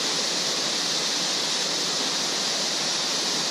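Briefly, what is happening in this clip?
Small waterfall spilling from a culvert outlet into a pool: a steady, even rush of falling water.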